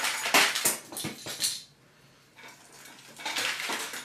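Broken plastic and metal pieces of a smashed CRT TV and clock radio clattering and rattling as hands pull through the wreckage. A dense run of rattling, a short pause about one and a half seconds in, then more rattling ending in a sharp click near the end.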